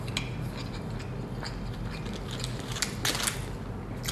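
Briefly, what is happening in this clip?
A person chewing a mouthful of McDonald's triple cheeseburger with the mouth closed.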